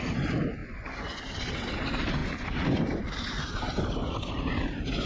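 Electric mountain bike ridden down a dirt trail: wind rushing over the helmet camera's microphone, with the tyres rumbling over the ground in uneven surges.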